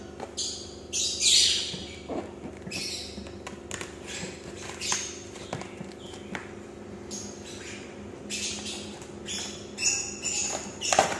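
Plastic wrap and packing tape being picked at and torn off a cardboard box: irregular crinkling, ripping and scratching, with louder tears about 1.5 seconds in and near the end.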